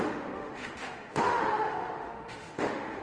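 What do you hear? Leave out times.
Tennis rally.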